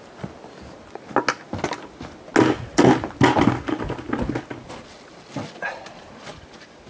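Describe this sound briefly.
Knocks, thuds and rustling on wooden porch boards as a bag is set down and handled.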